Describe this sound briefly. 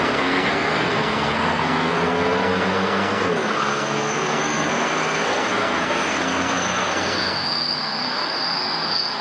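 Heavy traffic with semi trucks' diesel engines pulling away and passing close by, their pitch rising and falling as they work through the gears.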